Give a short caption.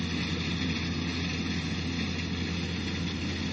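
Kubota DC-70 combine harvester's diesel engine running steadily while harvesting rice, a continuous low drone with a mechanical hum over it.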